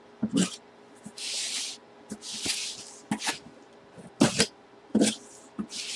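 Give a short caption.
Box cutter slitting the packing tape on a cardboard shipping box: three short scraping swipes, with about five sharp knocks from the box and cutter being handled.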